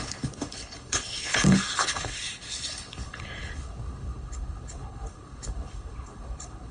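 Copic alcohol marker flicking short strokes across paper, faint and scratchy, in a quick run of small strokes in the second half, with a couple of louder knocks in the first two seconds.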